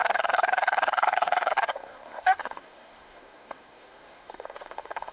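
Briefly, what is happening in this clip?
Two Leach's storm petrels calling close up in a nest burrow.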